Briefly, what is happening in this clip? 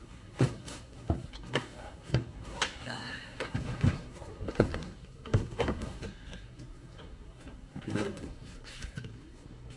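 Hard plastic knocks and clunks, a dozen or so spread irregularly, as a Milwaukee Packout tool box and its lid are moved and handled, over a steady low hum.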